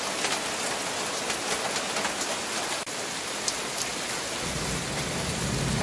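Rain falling steadily and dripping off the edge of a roof. A low rumble swells near the end and stops abruptly.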